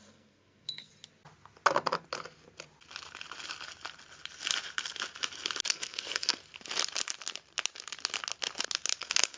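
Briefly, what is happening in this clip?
Clear plastic bags crinkling as they are handled: small heat-sealed pouches and a zip-lock bag of dried hamster snacks, in irregular bursts with short pauses.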